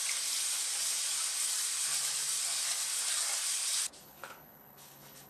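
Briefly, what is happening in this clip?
Plastic-rimmed cylindrical air-purifier filters being handled, with scattered knocks and rustles.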